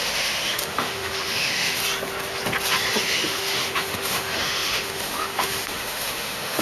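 German Shepherd puppy panting in a run of breaths while it tugs at a bite pillow.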